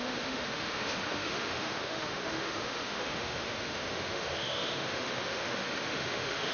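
Steady, even rushing outdoor noise with no clear engine or voice in it. A faint click comes about a second in, and a few faint short high beeps a little after four and a half seconds.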